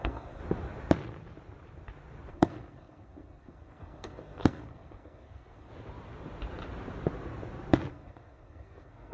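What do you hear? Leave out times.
Fireworks exploding.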